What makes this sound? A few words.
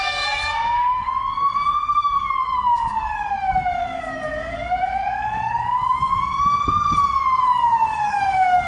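fire truck siren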